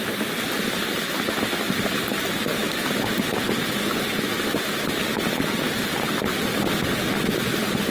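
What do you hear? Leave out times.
Monsoon rain pouring steadily on forest foliage: a continuous hiss with many sharp, close drops ticking through it.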